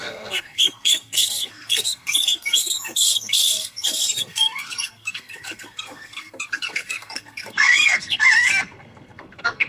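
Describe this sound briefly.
Japanese macaques calling.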